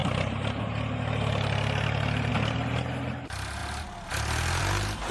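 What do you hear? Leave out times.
Tractor engine running steadily.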